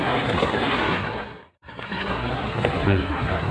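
Steady wind and choppy sea noise on an outdoor microphone by the water. It drops out to silence for a split second about halfway through, then returns.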